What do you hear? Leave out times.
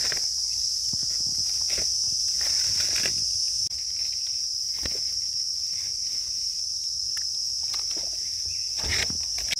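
A steady high-pitched insect drone.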